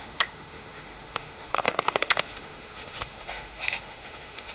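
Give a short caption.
Miniature schnauzers' claws clicking and tapping on wooden deck boards.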